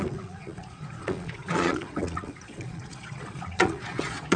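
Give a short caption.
Metal ladle stirring soup broth in a metal pot: liquid sloshing and swirling, with sharp clinks of the ladle against the pot's side several times.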